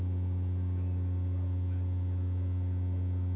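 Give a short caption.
De Havilland Canada Dash 8 Q400 turboprop in flight: a steady, deep propeller drone with a stack of overtones, holding an unchanging pitch and level.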